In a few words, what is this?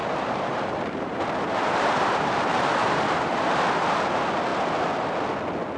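wind noise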